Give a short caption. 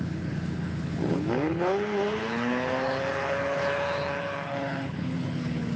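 Two-rotor rotary engine of a 2009 Mazda RX-8 on an autocross run.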